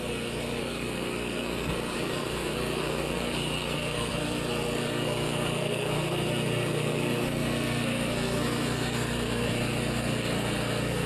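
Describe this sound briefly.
Small boat's outboard motor running steadily at a constant pitch.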